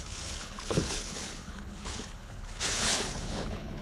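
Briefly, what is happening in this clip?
Plastic trash bags rustling and crinkling as they are grabbed and moved by gloved hands, in irregular bursts with a few sharp knocks.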